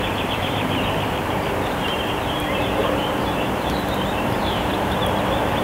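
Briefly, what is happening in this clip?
Outdoor ambience: a steady low hum under a constant background of faint, busy chirping.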